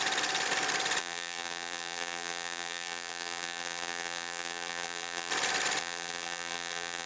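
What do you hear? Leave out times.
Film projector running: a steady mechanical whirr with a constant tone in it, unchanging.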